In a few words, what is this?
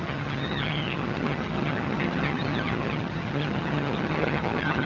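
sea waves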